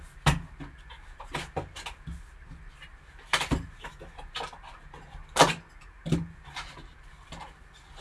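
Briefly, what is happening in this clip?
A sealed cardboard trading-card box being unwrapped and opened by gloved hands: scattered knocks and taps as it is set down and turned.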